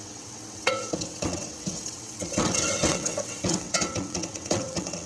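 Spatula stirring and scraping mutton mince frying in oil in a pan, with a steady sizzle and several sharp clinks of the spatula against the pan. The mince is fried through.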